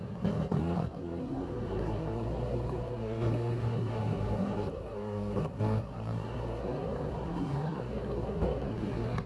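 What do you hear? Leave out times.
Pit bike engine revving hard under riding load, its pitch climbing and falling back again and again.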